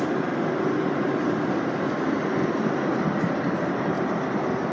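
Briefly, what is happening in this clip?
Steady running noise of an R188 subway car in motion, heard from inside the car.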